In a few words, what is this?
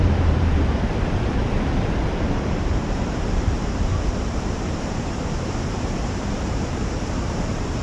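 stream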